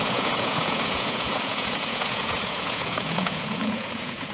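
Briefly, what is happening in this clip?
Herd of African buffalo stampeding through a shallow river: a steady rush of splashing water and pounding hooves.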